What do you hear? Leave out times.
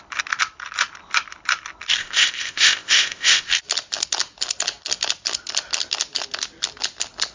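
A puzzle cube being turned by hand.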